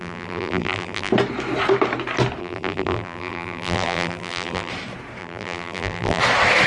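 Cardboard box being handled on a desk: a string of knocks and taps as it is lifted, gripped and turned, with a short scrape near the end.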